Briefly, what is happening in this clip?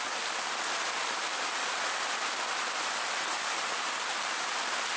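Steady heavy rain falling on the tent.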